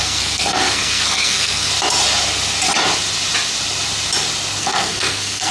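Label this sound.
frying food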